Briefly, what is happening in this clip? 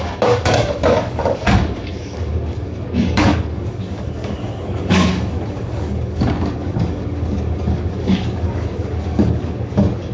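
Dishes being hand-washed at a stainless-steel kitchen sink: ceramic plates and cups clink and knock against each other and the sink in irregular clatters, with tap water running.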